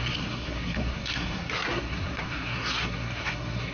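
Soft rustling of butcher paper and a few light clicks as barbecue brisket is handled and pulled apart by hand, over a steady low room hum.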